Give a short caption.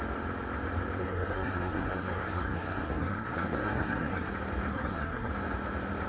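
Motorcycle riding in traffic: its engine runs under steady, gusty wind noise on the microphone.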